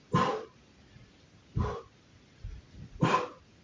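Short, sharp shouted exhalations (kiai) from a karate practitioner, three of them about a second and a half apart, one with each technique. Softer low thuds of bare feet on the floor fall between them.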